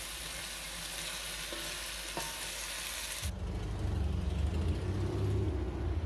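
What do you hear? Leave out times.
Cabbage, duck meat and rice sizzling in a large pan on the stove and being stirred with a spatula.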